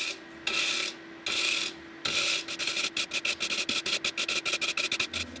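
Wire brush scrubbing the V-grooves of a 3D-printed plastic pulley to clear the burr left in them: three separate strokes, then quick back-and-forth scrubbing about five strokes a second that stops shortly before the end, over a steady faint hum.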